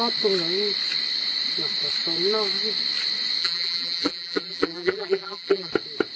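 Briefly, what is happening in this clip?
Steady chorus of forest insects buzzing.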